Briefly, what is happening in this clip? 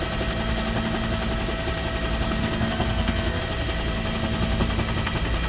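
Helicopter in flight heard from inside the cabin with the side door open: rapid, steady thudding of the rotor blades under a constant high whine, with a wash of rushing air.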